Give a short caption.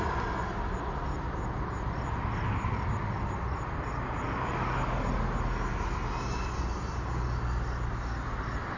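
GEPRC Cinelog 35, a ducted 3.5-inch cinewhoop, flying: its motors and propellers buzz.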